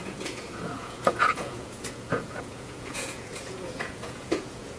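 A few faint, irregularly spaced clicks and taps over low room noise.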